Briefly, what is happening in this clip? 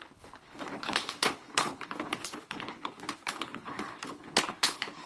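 Toy playset box being opened by hand: a rapid, irregular run of sharp clicks and knocks from cardboard and plastic packaging.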